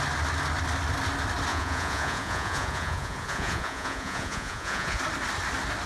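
Passing road traffic: a vehicle's engine hum dies away over the first couple of seconds, leaving a steady, fainter traffic hiss.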